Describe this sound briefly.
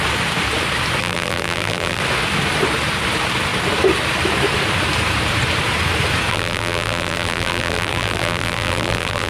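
Steady hiss of a small stream's running water.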